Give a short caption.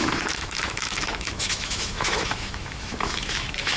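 Pages of an old hardback book being flipped and riffled by hand: a run of irregular papery rustles and flicks.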